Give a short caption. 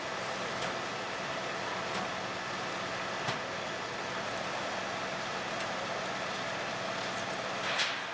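A firefighter's gas-powered rotary saw cutting into a metal garage door.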